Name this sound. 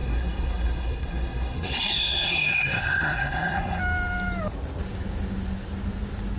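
kitten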